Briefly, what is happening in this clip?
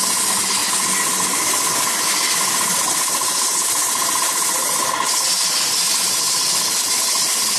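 CNC plasma cutter's arc cutting galvanized sheet steel: a loud, steady hiss with a constant high tone.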